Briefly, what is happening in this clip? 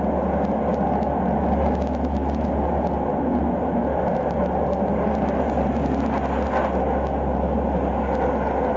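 Tram running at speed, heard from inside the passenger compartment: a steady loud rumble of wheels on the rails over a low motor hum.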